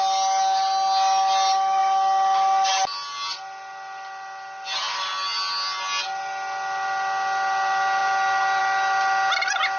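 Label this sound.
motor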